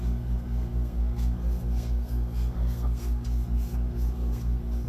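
A saw-handle screw being fitted by hand into a wooden handsaw handle: faint light scraping and ticking, with one short click about five seconds in. Under it runs a steady low hum that pulses about five times a second.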